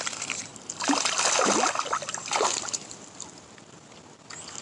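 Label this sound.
fish splashing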